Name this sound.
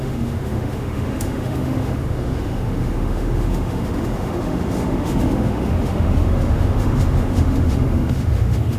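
rumble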